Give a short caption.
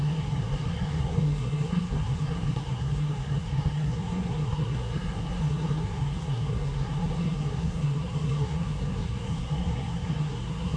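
Steady rushing of Brooks Falls, a waterfall pouring over a river ledge into white-water rapids: a loud, even, deep noise with no break.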